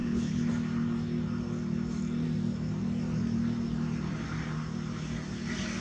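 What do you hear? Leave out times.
Steady drone of a distant engine.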